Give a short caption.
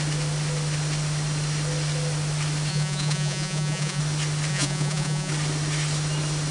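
A steady low hum runs throughout.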